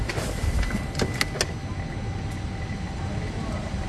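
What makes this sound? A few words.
car ignition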